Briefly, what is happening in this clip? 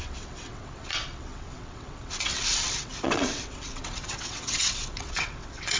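Telescope kit parts being handled and lifted out of a moulded polystyrene foam tray: scattered rubbing and scraping against the foam, with clicks and knocks of hard parts.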